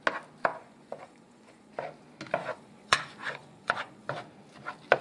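Raw ground beef being squeezed and kneaded by hand with chopped vegetables and spices in a pot: short, irregular squishes, two or three a second.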